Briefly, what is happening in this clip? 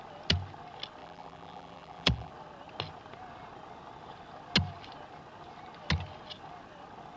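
Hand pick striking into hard, stony red soil.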